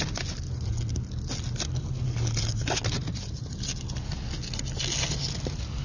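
A seat cover's Velcro strap and fabric being worked under a truck seat: rustling and scraping against the seat frame and carpet, with scattered clicks and taps, over a steady low hum.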